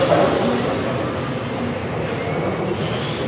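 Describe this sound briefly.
Several electric radio-controlled touring cars racing, their motors whining up and down in pitch, overlapping, as they accelerate and brake around the track, with the echo of a sports hall.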